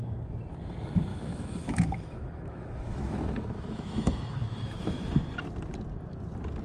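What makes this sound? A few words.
fish handling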